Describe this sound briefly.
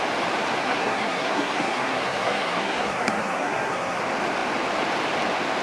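River water rushing, a steady even hiss with no breaks.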